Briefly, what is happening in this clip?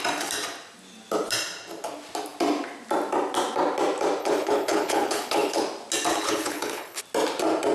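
A hand whisk beating cake batter in a ceramic bowl.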